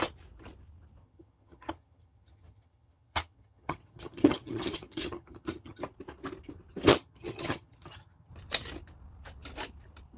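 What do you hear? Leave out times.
Irregular clicks, taps and knocks of a screwdriver and loose metal parts as a stepper motor is unscrewed from a photocopier's frame.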